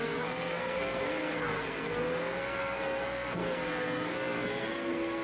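John Deere 4052R compact tractor's diesel engine running under load as it pulls a rear box blade through recycled asphalt millings, with a steady whine that wavers slightly in pitch. Two brief knocks come about two seconds apart.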